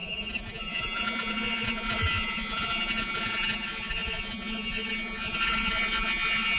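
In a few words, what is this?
cricket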